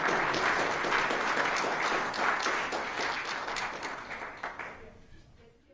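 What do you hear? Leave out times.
Audience applauding, many hands clapping together.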